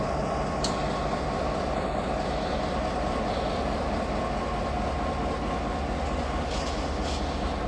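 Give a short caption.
NOHAB diesel locomotive's EMD two-stroke engine running steadily as the locomotive pulls slowly past.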